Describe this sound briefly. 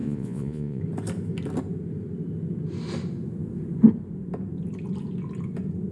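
Clicks of a vodka bottle's cap being twisted off and handled.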